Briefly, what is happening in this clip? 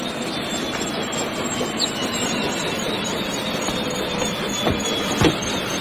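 Helicopter running on the ground: a steady rush from the turbine and turning rotor, with a high whine that slowly falls in pitch. A few knocks and thumps stand out.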